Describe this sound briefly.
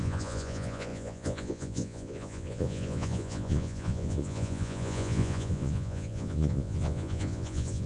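Wind rumbling on the microphone over small splashes and drips of water around a plastic sit-on-top kayak, with scattered light clicks.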